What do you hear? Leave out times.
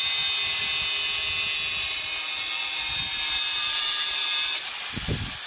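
Handheld angle grinder with an abrasive disc grinding a steel knife blade made from chainsaw bar steel: a loud, steady high whine and hiss, the whine changing pitch several times.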